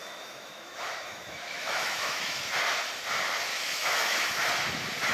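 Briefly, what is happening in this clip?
C11 and C10 tank steam locomotives.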